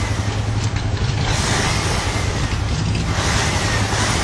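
A monster truck's large engine idling with a steady low rumble. Hissing swells with a faint creaking squeal come and go about every two seconds.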